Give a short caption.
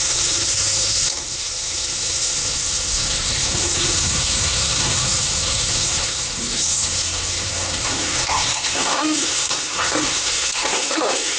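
Chicken pieces sizzling as they fry in oil and masala in an open aluminium pressure cooker.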